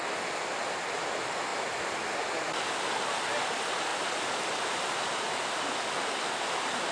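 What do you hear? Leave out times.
Fast-flowing river water rushing steadily past the bank.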